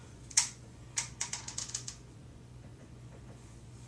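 Clicking of a hair flat iron and plastic straightening comb being drawn down through a section of hair: one sharp click about half a second in, then a quick run of about eight light clicks over the next second, over a steady low hum.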